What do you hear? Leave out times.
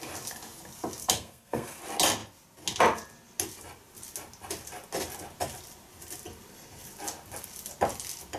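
Metal spoon scraping and tapping against a fine mesh sieve in irregular strokes, pressing boiled adzuki beans through it to strip off the skins.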